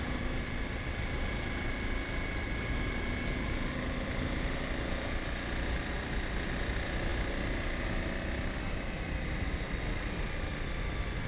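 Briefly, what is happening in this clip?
Suzuki V-Strom 1000 V-twin engine running at road speed, with wind rushing over the helmet microphone.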